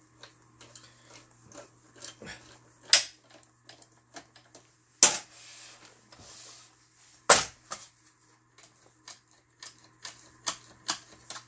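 Irregular clicks and knocks of hands working on a partly assembled household sewing machine's metal frame and small parts, with three sharper knocks about 3, 5 and 7 seconds in.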